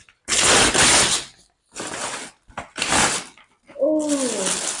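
Parcel packaging being torn open and a clear plastic wrapper crinkling, in three loud rustling bursts. Near the end a short voice sound falls in pitch over more plastic rustling.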